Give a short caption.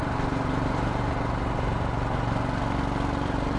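Royal Enfield Himalayan's single-cylinder engine running steadily while riding along a lane.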